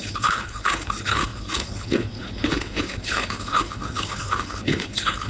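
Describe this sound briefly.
Close-miked crunching of hard ice being bitten and chewed.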